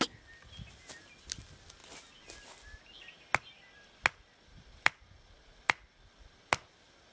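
Small hatchet chopping into wood. A few lighter knocks and taps come first, then from about three and a half seconds in, six sharp, evenly spaced strikes a little under a second apart.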